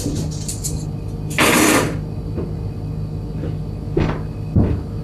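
Clicking and rattling of small objects being handled, then a short, loud rushing noise about two seconds in. Near the end come three soft thuds about half a second apart, fitting footsteps on a hard floor.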